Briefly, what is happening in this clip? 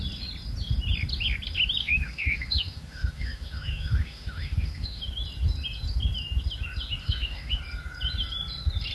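Several birds chirping and singing over one another, with a steady, fast, high-pitched insect trill underneath.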